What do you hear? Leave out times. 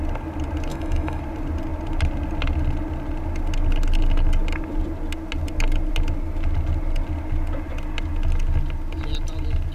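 Road noise heard from inside a moving car's cabin: a steady low rumble of engine and tyres, with many small ticks and rattles scattered throughout.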